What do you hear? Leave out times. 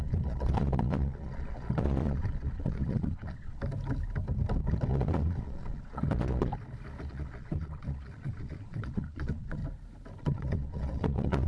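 A single scull being rowed.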